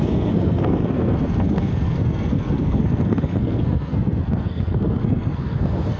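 Steady low rumble of road and wind noise from a car driving at speed.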